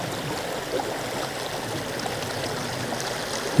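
Small, shallow creek flowing steadily over its bed.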